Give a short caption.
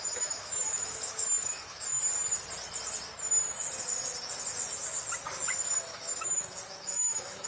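Insects chirping in a steady, high-pitched pulsing trill, with scattered short bird chirps over it.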